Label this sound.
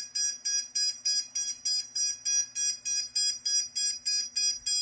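drone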